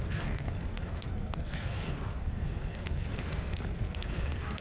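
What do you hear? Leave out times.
Wood campfire crackling.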